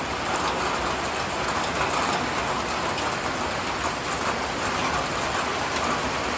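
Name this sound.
rain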